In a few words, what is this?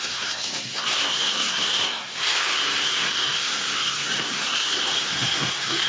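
electric motor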